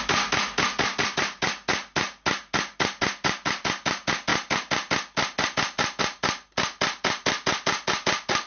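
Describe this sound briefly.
WE SMG-8 gas blowback airsoft submachine gun firing.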